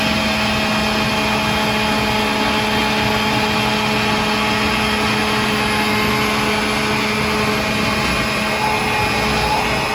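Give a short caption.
Finish Thompson EFP27 electric drum pump running steadily on its fast setting while pumping bleach, a constant motor hum with several steady tones.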